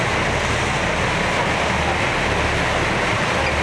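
Motor boat's engine running steadily under way, with water rushing past the hull.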